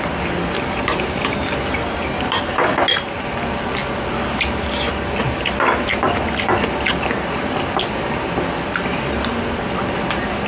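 Metal spoon and fork clinking against a ceramic bowl and plate as food is served and eaten: a quick run of sharp clinks about two and a half seconds in, another cluster near six seconds, and lighter taps in between.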